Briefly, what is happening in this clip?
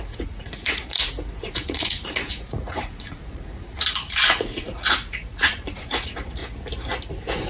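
Close-miked eating sounds: chewing and crisp crunching of fresh raw leafy greens.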